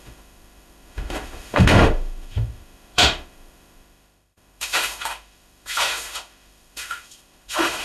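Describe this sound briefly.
A string of knocks and thuds.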